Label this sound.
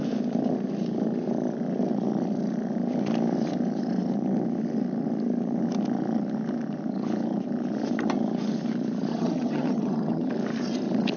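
cat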